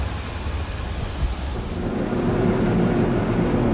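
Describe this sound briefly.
Danish IC3 diesel multiple unit passing at speed.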